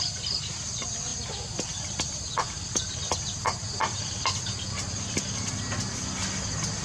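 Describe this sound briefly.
Wooden pestle pounding in a mortar.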